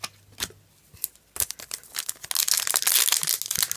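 A few light clicks of cards being set down, then, about one and a half seconds in, the foil wrapper of a trading-card booster pack crinkling and tearing loudly for about two seconds as it is handled and pulled open.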